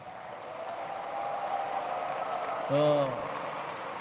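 Audience applauding, swelling over the first second and fading slowly toward the end.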